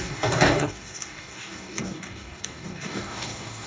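A wooden spatula scraping and stirring through rice and sauce in a metal paella pan during the first second. After that the pan simmers on the heat, a steady low sizzle with scattered small pops.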